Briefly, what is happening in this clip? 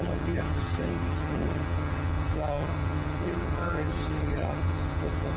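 Steady electrical mains hum with a buzz of many evenly spaced overtones.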